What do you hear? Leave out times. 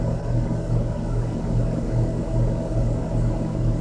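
Steady low hum, faintly pulsing, with nothing else standing out.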